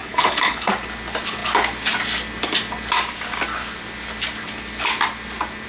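Plastic containers, lids and cups clattering and knocking together as a toddler rummages in a kitchen drawer: irregular clicks and taps, the sharpest just after the start, about two and a half seconds in and about four and a half seconds in.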